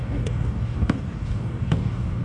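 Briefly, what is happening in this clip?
Basketball bouncing on a court.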